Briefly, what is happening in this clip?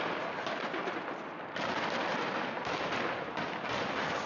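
Fireworks display in a rapid-fire starmine barrage: many aerial shells bursting close together, a dense run of bangs and crackle.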